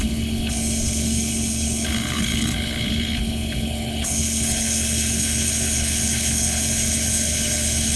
Old crashed hard drive
ambient, computer, disk, drive, fail, H1N, hard, hard-drive, hdd, machine, motor, rattle, scraping, Zoom